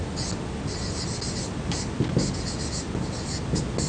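Felt-tip marker writing on a whiteboard: faint scratching in short, irregular strokes as a word is written out letter by letter.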